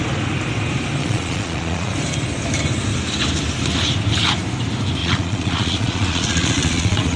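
Street traffic noise: a steady rumble of passing vehicles, with a few sharp clicks in the second half.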